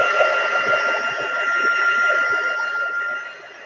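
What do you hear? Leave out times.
Handheld craft heat gun running, a steady whirr of blown air with a constant motor whine, drying the paint on the card.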